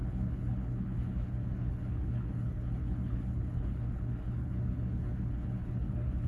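Leslie Locke Play It Again Sam ceiling fan running: a steady, even low hum with no knocks or clicks.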